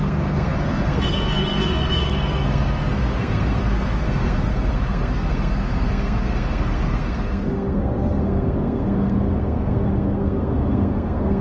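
Diesel terminal tractor running as it tows a loaded container trailer across a ship's vehicle deck: a steady engine rumble and hum, with a brief high squeal about one and a half seconds in. The high hiss drops away about seven and a half seconds in while the low hum carries on.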